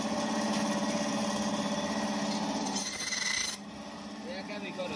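A large rohu being scraped against a fish-cutting blade, a rasping scrape that is loudest for under a second about three seconds in, over a steady machine hum.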